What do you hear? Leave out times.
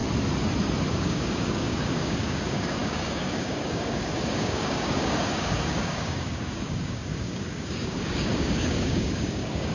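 Ocean surf breaking and washing up the beach.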